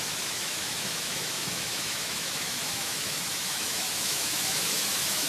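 Steady rushing hiss of background noise, even and without any distinct events, growing slightly brighter about halfway through.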